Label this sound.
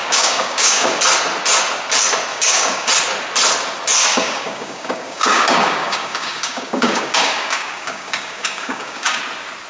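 ratchet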